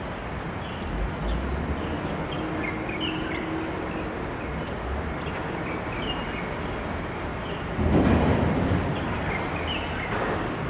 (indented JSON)
{
  "title": "Liancheng Rd., Zhonghe Dist., New Taipei City - Beside the river",
  "date": "2012-02-14 16:55:00",
  "description": "Beside the river, Traffic Sound, Birds singing, The sound of the construction site\nSony Hi-MD MZ-RH1 +Sony ECM-MS907",
  "latitude": "25.00",
  "longitude": "121.49",
  "altitude": "12",
  "timezone": "Asia/Taipei"
}